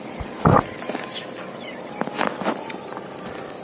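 Water splashing and sloshing close to the microphone while a hooked fish is fought from chest-deep water: one short loud thump about two-thirds of a second in, then softer splashes around two and a half seconds, and a light click near the end.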